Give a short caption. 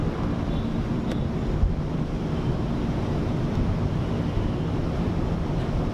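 Steady rumble and hiss inside a packed MRT commuter train car, with a low murmur of passengers.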